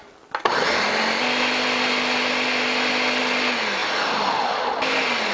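Countertop blender switched on with a click about a second in, its motor running steadily as it chops soaked, fermented cassava pieces toward a paste. Its pitch sags near the four-second mark, it breaks off briefly about five seconds in, then runs again.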